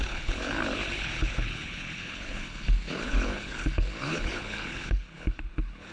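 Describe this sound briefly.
Husqvarna TC250R motocross bike engine revving up and falling back again and again at race pace, heard from on the bike, with heavy wind buffeting on the microphone.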